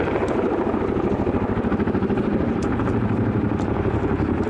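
Boeing CH-47 Chinook tandem-rotor helicopter in a steep spiral descent, loud, with the rapid, even pulsing of its characteristic rotor blade slam.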